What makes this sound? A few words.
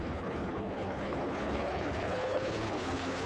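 motorcycle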